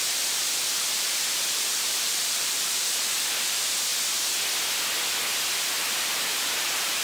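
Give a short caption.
Steady rushing wind on a skydiver's helmet camera during the aircraft exit and freefall.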